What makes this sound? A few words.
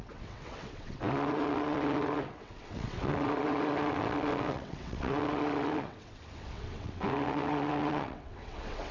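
boat engine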